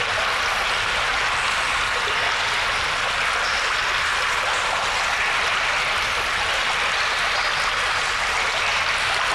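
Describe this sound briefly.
Steady running water.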